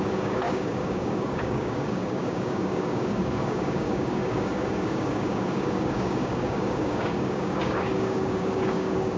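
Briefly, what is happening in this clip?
JCB backhoe loader's diesel engine running steadily as the backhoe arm digs, dumps and swings.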